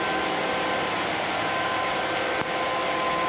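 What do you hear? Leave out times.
Steady machine drone with several fixed steady tones in it, running unchanged throughout, with a few faint clicks on top.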